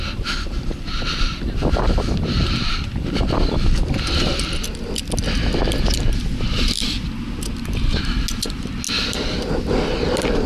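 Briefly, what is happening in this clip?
Clothing rubbing and brushing against a body-worn camera's microphone, a low rumble with scattered clicks and knocks as the officer handles a person at close quarters.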